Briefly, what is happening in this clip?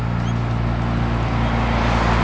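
Motor vehicle passing close by on a busy road.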